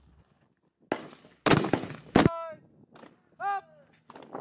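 Rifle fire: three shots in quick succession starting about a second in, each with a short echo.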